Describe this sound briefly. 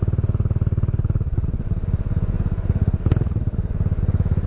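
Yamaha SR400's single-cylinder engine through a Goods Tapered Cone slip-on muffler, under way on the road for the first two-thirds.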